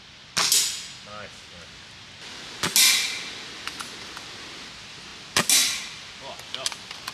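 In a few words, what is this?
air rifle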